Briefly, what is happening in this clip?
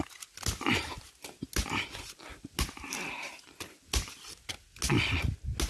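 Knife blows chopping into a young bamboo shoot at ground level.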